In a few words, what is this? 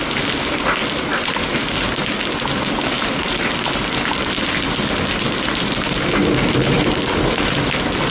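rain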